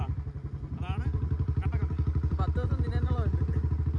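Motorcycle engine running at a slow riding pace, a steady low pulsing exhaust note that dips briefly about half a second in and then picks up again.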